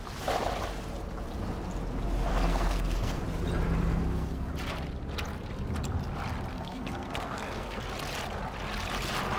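A basin of apple snails being scrubbed by hand in water: shells clattering against each other and the plastic basin while the water sloshes and splashes. The snails are being rinsed clean before boiling. A low steady hum runs underneath.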